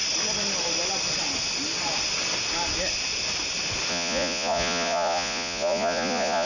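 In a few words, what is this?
insects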